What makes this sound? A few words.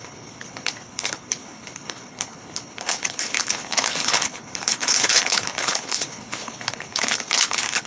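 packaging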